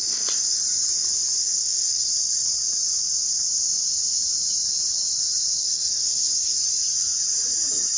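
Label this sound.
insects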